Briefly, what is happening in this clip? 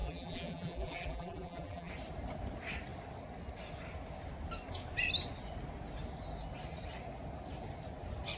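A mixed flock of crows and starlings calling. Sharp high whistles and chirps come first.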